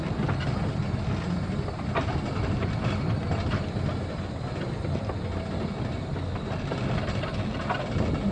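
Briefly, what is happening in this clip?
Kerr Stuart Wren class narrow-gauge saddle-tank steam locomotive under way, heard from its footplate: a steady running noise with many short clicks and knocks from the wheels and motion on the track.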